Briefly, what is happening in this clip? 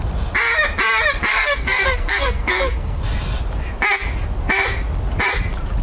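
Duck calls blown hard in the loud single-reed style.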